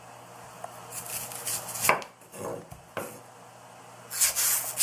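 Chef's knife slicing through a peeled white onion and knocking on a wooden cutting board: a handful of separate cuts, irregularly spaced, starting about one and a half seconds in.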